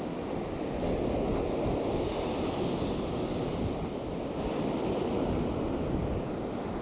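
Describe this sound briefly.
Ocean surf breaking and washing up a sandy beach, with wind buffeting the microphone.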